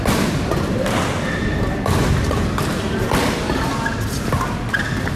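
Badminton rally: rackets hitting the shuttlecock, about half a dozen sharp smacks at uneven intervals.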